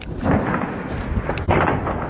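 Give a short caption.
Heavy weapons fire and explosions: a series of about five booms, each trailing off slowly.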